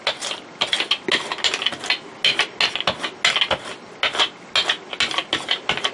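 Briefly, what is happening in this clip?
Hand paint brayer rolling acrylic paint back and forth across a Gelli gel printing plate.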